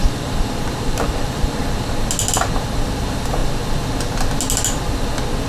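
Sharp clicks of a laptop being worked by hand, its keys or touchpad pressed: one click about a second in, then short runs of several clicks around two and a half seconds and again near five seconds.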